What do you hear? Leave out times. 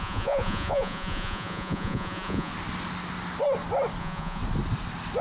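A dog barking.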